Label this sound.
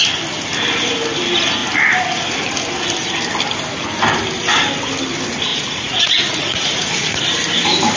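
birds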